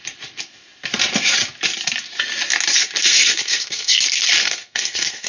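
A paper sticker packet being torn open by hand, a run of rustling, crinkling tears over several seconds, the loudest near the end.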